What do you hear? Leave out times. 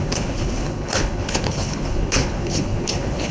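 A deck of oracle cards being shuffled by hand: irregular crisp flicks and taps as the cards slide over one another, over a faint low hum.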